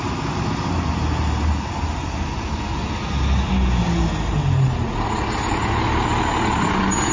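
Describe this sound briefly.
Autocar Autoreach side-loading garbage truck approaching with its engine note rising and falling.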